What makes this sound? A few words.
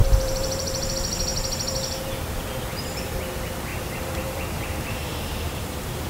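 birds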